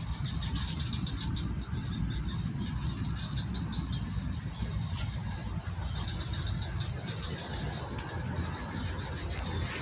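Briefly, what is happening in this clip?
Insects chirring steadily, a high, rapidly pulsing trill, over a low rumble.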